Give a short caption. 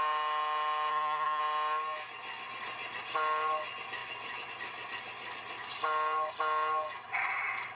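QSI Titan-A sound decoder in an HO-scale ALCO PA-1 model playing a diesel horn through its small speakers over a steady idling engine sound from an ALCO 244 sound file.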